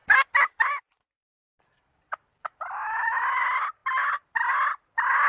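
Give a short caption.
Junglefowl hen giving the "ngekek" mating-solicitation cackle, the call used to lure wild junglefowl.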